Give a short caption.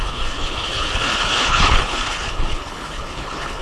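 Breaking surf washing in shallow water, with wind buffeting the microphone.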